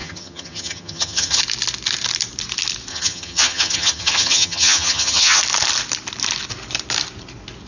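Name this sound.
card pack wrapper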